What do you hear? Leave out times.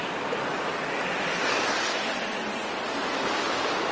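Steady rushing noise like ocean surf, swelling and easing gently.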